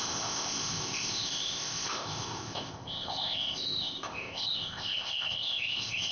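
Small birds chirping repeatedly from about three seconds in, over the wet handling of spice-coated fish pieces in a steel pot and a few sharp clinks.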